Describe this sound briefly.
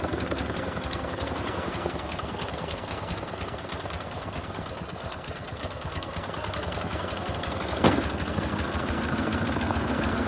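Ryobi 160 cc OHV four-stroke lawn mower engine running steadily with a fast, even firing beat.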